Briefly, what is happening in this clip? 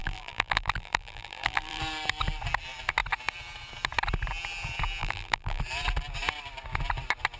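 Dirt bike engine heard from a camera mounted on the bike, revving up and falling off again and again through a motocross lap, with frequent sharp knocks from the rough track and a steady low rumble.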